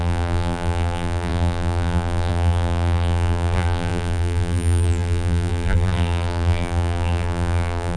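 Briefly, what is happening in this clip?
Small birds chirping.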